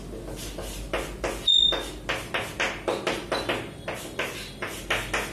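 Chalk on a blackboard: quick strokes and taps, several a second, as formulas are written. About one and a half seconds in, the chalk gives one short high squeak, the loudest sound.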